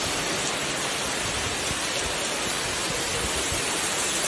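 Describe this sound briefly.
Heavy rain pouring down: a dense, steady hiss of rain striking the ground and standing water.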